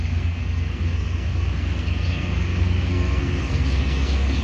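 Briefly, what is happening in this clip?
A motor vehicle passing.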